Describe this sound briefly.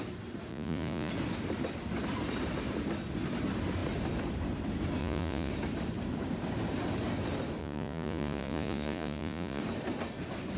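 Freight train's tank cars and covered hopper cars rolling past close by: a steady rumble and clatter of steel wheels on rail, with the clickety-clack of wheels over rail joints.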